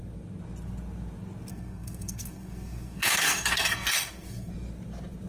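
A spice shaker jar of ground cinnamon shaken over cut sweet potatoes: a brief rattling shake about three seconds in, then a second shorter one, over a steady low hum.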